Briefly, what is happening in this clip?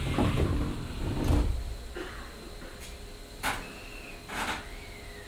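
Passenger doors of an E127 series electric train sliding shut.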